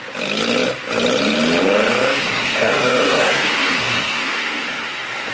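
Freshly rebuilt Datsun 160J Violet four-cylinder engine with twin sidedraft carburettors, revved by hand at the carburettor linkage. The revs rise and fall twice, then settle back to a steady idle for the last couple of seconds.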